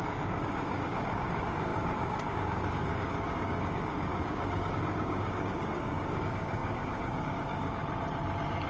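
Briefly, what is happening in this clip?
A heavy truck's Cummins ISC 8.3-litre diesel engine idling steadily.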